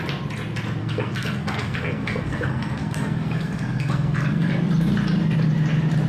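A Miniature Pinscher and a Mini Pinscher x Shih Tzu puppy lapping milk from a plastic double bowl: a quick, uneven run of wet tongue clicks, over a steady low hum.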